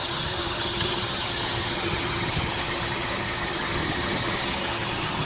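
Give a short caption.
Butane hissing steadily as an upside-down can of Ronson Multi-Fill butane is pressed down onto a butane torch's fill valve, refilling the torch's tank.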